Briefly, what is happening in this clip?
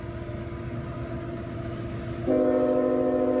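Nathan Airchime K5HLL five-chime locomotive air horn sounding a shorter blast.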